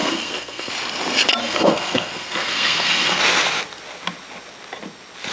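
Pine chair-frame pieces being handled and fitted together by hand on a workbench: a couple of sharp wooden knocks, then a scraping rub of wood lasting about two seconds, then a few faint handling sounds.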